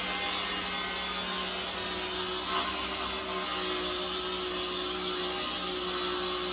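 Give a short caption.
A woodworking machine's cutter running steadily as a long mulberry board is fed along its fence: a continuous cutting hiss over a steady motor hum.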